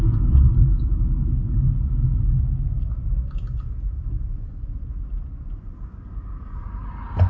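Low rumble of a car's tyres and road noise, growing quieter as the car slows down over about six seconds, with a few light ticks and one sharp click about seven seconds in.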